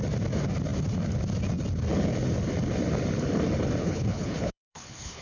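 Loud, steady rumble of wind buffeting the microphone. It cuts off suddenly near the end, leaving a short, quieter stretch.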